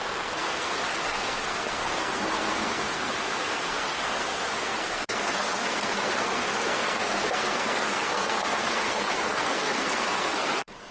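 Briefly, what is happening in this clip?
Creek water rushing steadily over rocks.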